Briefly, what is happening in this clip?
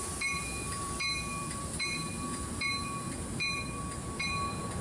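Amtrak California passenger train pulling out.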